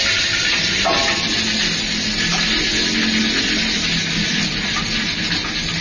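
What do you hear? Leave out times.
Martabak deep-frying in hot oil in a wok.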